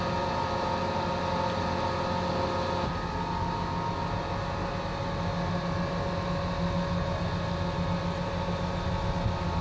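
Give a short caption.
A steady mechanical drone with several held tones, like an engine or motor running, shifting abruptly a few times.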